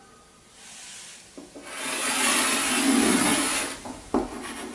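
Chalk on a blackboard drawing a large circle in one continuous scraping stroke of about two seconds, then a sharp tap as the chalk touches down on the board again near the end.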